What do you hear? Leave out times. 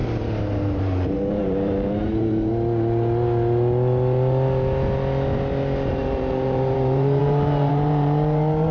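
Side-by-side UTV engine heard from the cockpit while driving over sand dunes, the revs rising and falling with the throttle.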